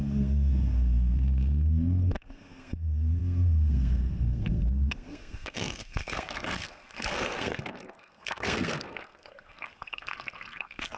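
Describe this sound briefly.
Jet ski engine running hard.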